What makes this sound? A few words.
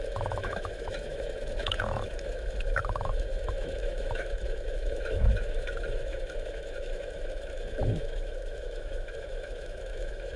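water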